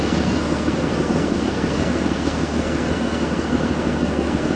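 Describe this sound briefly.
Steady low drone of a freight ferry's engines and machinery, heard from the open deck while under way, with a faint high steady whine above it and wind buffeting the microphone.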